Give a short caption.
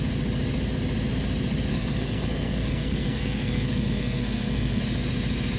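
Lindner transporter's engine driving a lobe pump that feeds a liquid-manure jet gun, running steadily at working revs with a hiss from the jet.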